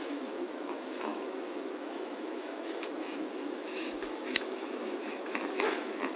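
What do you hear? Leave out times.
Newborn baby's breathing and small mouth sounds over a steady low background hiss.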